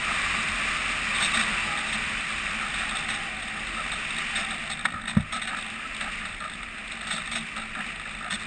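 Airflow rushing over a GoPro camera in its housing, mounted on a low-flying RC glider: a steady wind noise. A single sharp knock sounds about five and a half seconds in.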